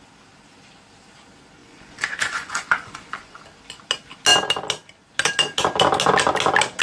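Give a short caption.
Raw eggs being beaten by hand in a ceramic bowl.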